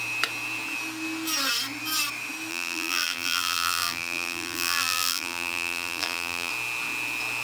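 Dremel rotary tool running with a spinning cut-off blade, its motor pitch dipping as the blade bites into a plastic tape dispenser, with spurts of gritty cutting noise between about one and a half and five and a half seconds in.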